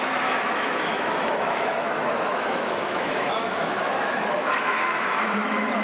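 Steady chatter of many people in a large show hall, with dogs' voices heard among it.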